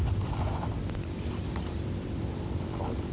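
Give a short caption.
Steady, high-pitched chorus of insects in the mangroves, with a low rumble beneath and a few light knocks and clicks as fishing tackle is handled in the boat.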